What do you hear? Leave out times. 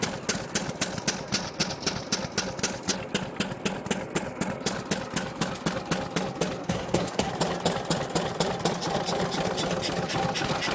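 A 7 hp Economy hit-and-miss engine, a single-cylinder stationary gas engine, running with a fast, even rhythm of strokes.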